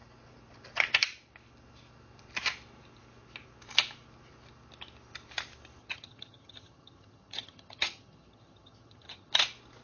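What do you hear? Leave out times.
Brass .45 ACP cartridges and a white plastic BMT Mooner moon-clip loader clicking and clattering as rounds are handled and set into the loader.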